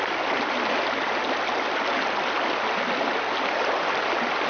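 Shallow creek water rippling over rocks in a riffle, a faint, steady rush.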